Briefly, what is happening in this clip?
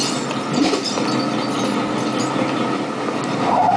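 Film soundtrack heard through a TV speaker: a car driving.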